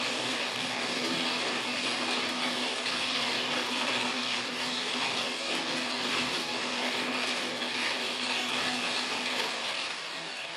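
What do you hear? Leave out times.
Metal lathe running, with an end mill in the spindle taking a light milling cut on a round-bar spanner-wrench blank clamped in a milling-attachment vise. It makes a steady whirring with a low motor hum.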